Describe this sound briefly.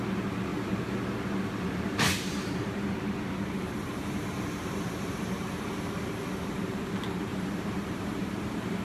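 Steady hum of CRT cutting machinery, with a few sharp knocks as the CRT tube is handled in the machine.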